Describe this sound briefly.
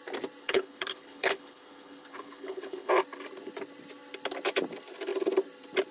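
Scattered light knocks and clicks of wooden strips and tools being handled during a cutting-board glue-up.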